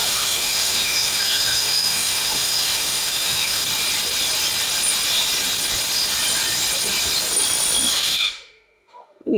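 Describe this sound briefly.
J-LD Tool cordless impact wrench hammering continuously in reverse at full power on a bolt tightened to 700 Nm, failing to break it loose.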